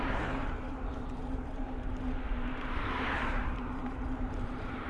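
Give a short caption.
Three cars pass one after another on the road alongside, each a swelling and fading rush of tyre noise. Under them runs the steady wind rumble and hum of an e-bike riding at speed.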